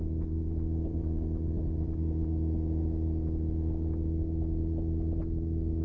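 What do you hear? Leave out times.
Honda CBX 750 cafe racer's air-cooled inline-four engine, heard from the rider's position while cruising under light throttle.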